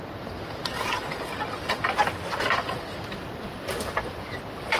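Irregular light taps and clicks, some in quick little clusters, the sharpest one near the end.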